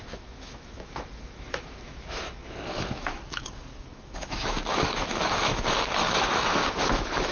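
Hands rummaging in a cardboard box: paper and packing material rustling and crinkling, with a few light knocks, becoming steadier and louder from about halfway through as a boxed figure is lifted out.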